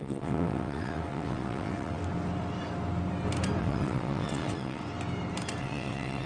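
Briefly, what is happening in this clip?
Boat engine running with a steady drone.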